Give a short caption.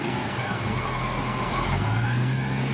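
The hot rod's fresh 350 V8 crate engine running at idle just after being started, breathing through headers into a dual exhaust.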